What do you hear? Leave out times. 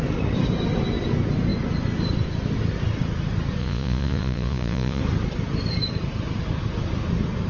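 A motor scooter running at riding speed in road traffic, heard from the rider's helmet camera with a steady, heavy rumble of wind and road noise on the microphone.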